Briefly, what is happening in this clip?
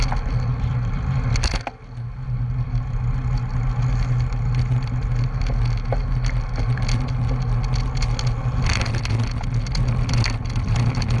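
Wind buffeting the microphone of an action camera on a racing bicycle moving at speed in a pack of riders, a steady rumble mixed with tyre and road noise.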